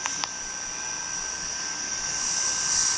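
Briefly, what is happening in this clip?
Steady hiss of an open broadcast audio line.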